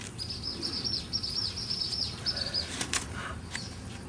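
A small bird singing a rapid, high run of chirps for about two seconds. Near the end come a few sharp crackles of a stiff leaf being split apart by hand.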